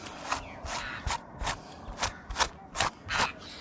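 A golden perch (yellowbelly) shifting and being handled on a plastic brag mat: a run of about ten irregular soft slaps and rustles.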